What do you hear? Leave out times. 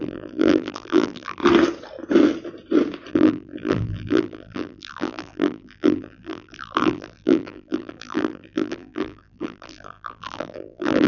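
Crushed ice being bitten and chewed close up.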